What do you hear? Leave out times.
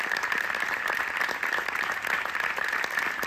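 A theatre audience applauding steadily, many hands clapping at once in a dense, unbroken patter.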